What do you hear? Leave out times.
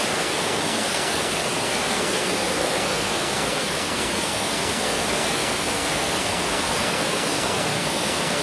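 Underground waterfall plunging into a pool, a steady rushing of falling water.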